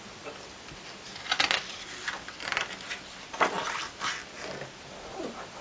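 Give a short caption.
A page of a large photo-album book being turned by hand.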